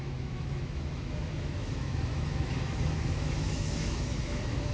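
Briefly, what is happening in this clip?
A truck's diesel engine running as the truck rolls along, heard from inside the cab.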